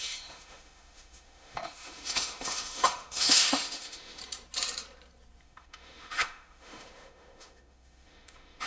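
An aluminium speed square clinking and sliding on 2x4 lumber, with a pencil scratching lines along its edge to mark stud positions. The sound is scattered clicks and scrapes, the longest scrape about three seconds in.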